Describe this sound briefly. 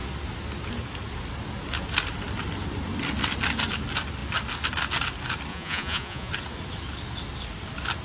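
Plastic Rubik's Cube being twisted by hand, its layers turning with quick, irregular clicks that come in runs of several turns, over a steady low rumble.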